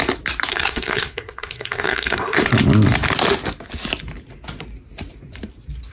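Foil trading-card pack being torn open and crinkled by hand, a dense crackle for about four seconds that then drops to faint, scattered handling clicks as the cards come out.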